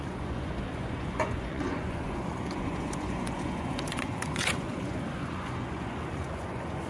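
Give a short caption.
Steady low outdoor background noise.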